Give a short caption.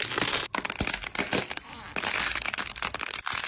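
Hands pressing and squeezing slime, giving irregular bursts of crackling and squelching. A low steady hum runs under some stretches, and the sound breaks off and changes at several cuts between slimes.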